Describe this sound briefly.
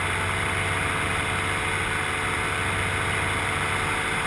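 Paramotor engine running steadily in flight.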